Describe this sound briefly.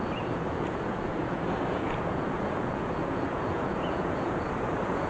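Steady outdoor background rush with a few faint, short, high bird chirps scattered through it.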